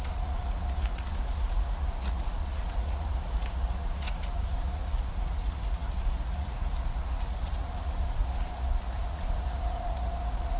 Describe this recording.
Part 1 of a 12h sonic observation at Königsheideteich, a small pond and sanctuary for amphibia. Recordings made with a remote controlled recording unit. Distant city drone (cars, S-Bahn trains etc.) is present more or less all the time in this inner city Berlin forest. Drops of rain, (IQAudio Zero/Raspberry Pi Zero, Primo EM172)